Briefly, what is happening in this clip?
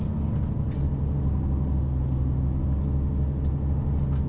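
Mercedes-Benz Actros SLT heavy-haul truck's inline-six diesel engine running, heard from inside the cab while driving slowly over a gravel site road. The low engine note rises and falls a few times as the truck pulls and eases off, with light clicks and rattles from the cab.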